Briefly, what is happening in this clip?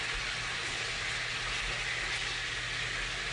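Bananas and brown sugar frying in shallow oil in an aluminium wok.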